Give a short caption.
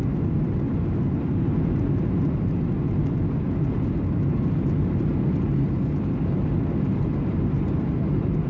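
Cabin noise of a Boeing 737-800 over the wing on landing: the loud, steady low roar of its CFM56 engines and airflow.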